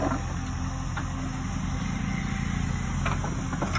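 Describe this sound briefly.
JCB backhoe loader's diesel engine running steadily while its steel bucket scrapes up and knocks loose interlocking concrete paver bricks, with several bursts of clattering and grinding as concrete blocks knock against each other and the bucket.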